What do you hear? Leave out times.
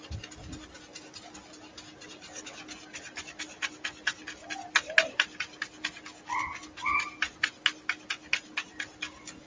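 A dauber loaded with black acrylic paint dabbed repeatedly through a plastic stencil onto paper.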